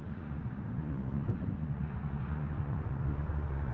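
Steady low rumble of a United Express regional jet's engines as it rolls along the runway, mixed with wind buffeting the microphone.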